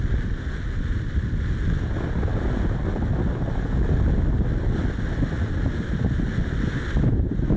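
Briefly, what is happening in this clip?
Wind buffeting the action camera's microphone: a loud, steady low rumble.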